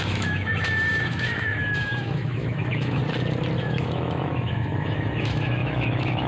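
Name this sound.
bird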